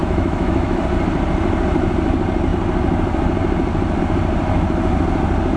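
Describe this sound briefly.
Diesel engines of several LiuGong 6122E single-drum rollers (soil compactors) running steadily under load as the machines travel slowly together over the road base, a continuous heavy hum with a fast low flutter.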